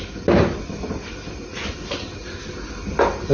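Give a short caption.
Kitchen clatter from a glass water bottle being put down and a wooden spoon going into an aluminium pot. There is a sharp clink.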